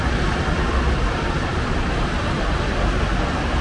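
Steady low rumble of city road traffic heard from high above: trucks and cars on a jammed elevated expressway, and motorbikes and cars passing on the road below.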